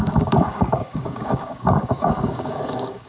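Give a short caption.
Hands squeezing and kneading salted eggplant slices in a plastic bowl, the wet slices rubbing and pressing against each other and the bowl in irregular bursts. This presses the salty liquid out of the eggplant.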